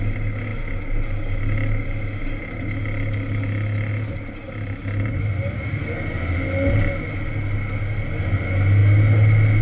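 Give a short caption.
Volvo L70 wheel loader's diesel engine working steadily while pushing snow, heard from inside the cab, with a steady high whine running alongside.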